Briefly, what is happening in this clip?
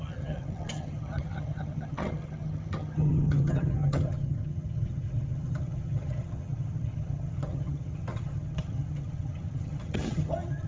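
Distant voices across the field with a few sharp knocks.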